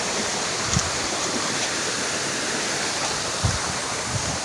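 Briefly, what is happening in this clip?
Steady rush of flowing water from a rocky mountain stream, with a few short, dull low thumps scattered through it.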